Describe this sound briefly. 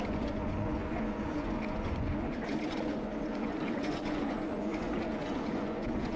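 Ride noise from a moving bicycle: low wind rumble on the microphone under a steady mechanical hum, with light scattered ticks.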